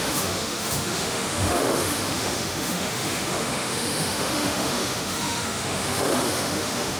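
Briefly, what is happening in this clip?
Radio-controlled touring cars racing on an indoor carpet track: their electric motors whine, rising in pitch again and again as the cars accelerate past.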